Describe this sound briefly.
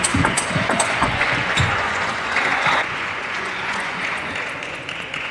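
Spectator applause after a point in a table tennis match.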